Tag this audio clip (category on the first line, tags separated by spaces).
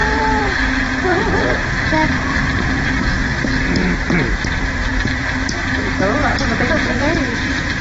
Soundscapes > Nature
soundscape phenological-recording data-to-sound weather-data sound-installation modified-soundscape nature field-recording artistic-intervention natural-soundscape alice-holt-forest raspberry-pi Dendrophone